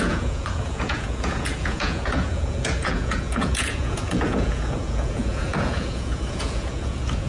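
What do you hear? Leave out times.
Irregular clicks, taps and knocks as the interior assembly of a Lockly Vision smart deadbolt is handled and pressed against the door during fitting.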